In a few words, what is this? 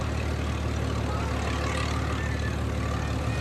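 aircraft engine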